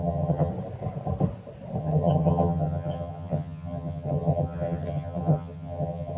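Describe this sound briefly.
Kick scooter wheels rolling over concrete skatepark ramps, a rumble that swells and fades as riders pass close and move away, with a few sharp clacks of scooter decks and wheels hitting the concrete.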